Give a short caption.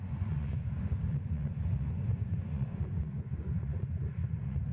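Airbus A380's four jet engines at takeoff power as the airliner accelerates along the runway: a loud, steady rumble with a broad roar above it.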